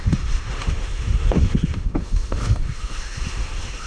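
Wind rumbling on the microphone, with a few dull knocks scattered through it, most of them about one and a half to two seconds in.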